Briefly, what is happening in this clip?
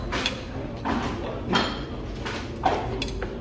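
Slurping spoonfuls of hot, spicy seafood soft tofu stew from a small bowl: a string of short, noisy slurps. A metal spoon clinks lightly against the ceramic bowl now and then.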